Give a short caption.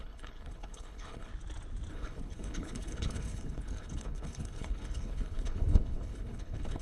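2012 Kona Blast mountain bike ridden fast down a dirt forest trail: tyre noise, with the bike's chain and frame rattling and clicking over the bumps.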